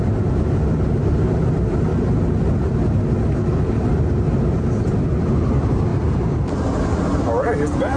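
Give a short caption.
Steady low rumble of cabin noise inside an Airbus A330neo airliner.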